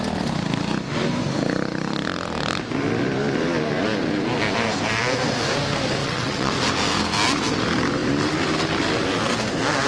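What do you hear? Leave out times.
Motocross bike engines revving hard and easing off through the turns, the pitch climbing and falling with the throttle, with more than one bike on the track.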